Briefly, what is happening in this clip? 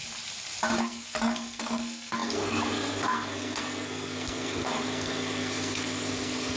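Sliced onions sizzling in hot oil in a stainless steel kadai, while a slotted steel spoon scrapes and taps them off a steel plate.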